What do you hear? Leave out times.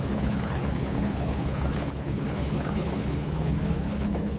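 A vehicle engine running steadily while under way.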